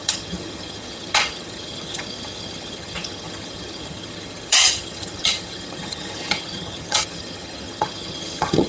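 Scattered short, sharp metallic clicks and taps from a lever-action rifle's receiver and parts being handled, the loudest about four and a half seconds in and a few close together near the end.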